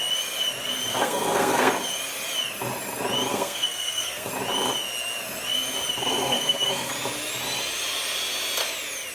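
Electric mixer stirring chocolate chips into thick cookie dough: a steady motor whine that dips and recovers under the load, with rough scraping bursts from the beaters. Near the end it is switched off and the whine falls away as the motor spins down.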